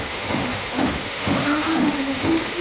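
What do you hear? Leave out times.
Butter starting to melt and sizzle in a nonstick frying pan swirled over a gas flame, heard as a steady watery hiss with a few light clicks.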